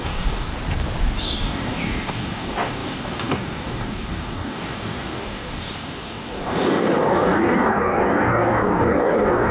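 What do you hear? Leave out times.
Wind buffeting the microphone with a low, gusty rumble.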